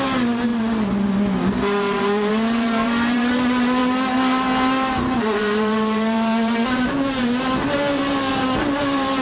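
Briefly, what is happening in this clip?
Turismo Nacional Clase 3 race car's engine at full throttle, heard from inside the cockpit.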